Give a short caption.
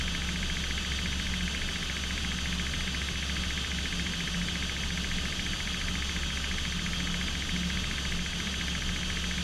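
Aircraft engines droning steadily, heard from inside the cockpit: a constant low hum with a higher whine above it that does not change.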